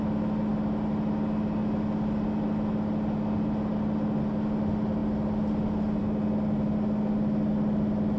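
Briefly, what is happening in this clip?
Mercedes-Benz O 530 G Citaro articulated bus under way at a steady speed, its diesel engine running with an even, unchanging drone.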